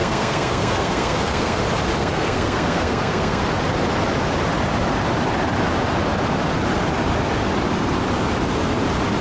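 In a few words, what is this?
rapids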